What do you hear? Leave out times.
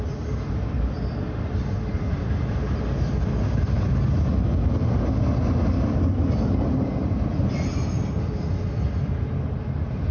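Freight train's double-stack container well cars rolling past a grade crossing: a steady, loud rumble of steel wheels on rail.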